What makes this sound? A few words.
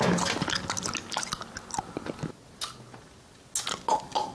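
chewing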